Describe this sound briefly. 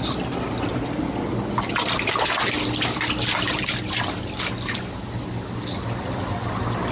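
Water trickling.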